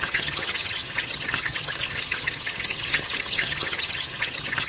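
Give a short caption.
Hot oil sizzling steadily, with a dense, fast crackle, as battered pieces deep-fry in a pan.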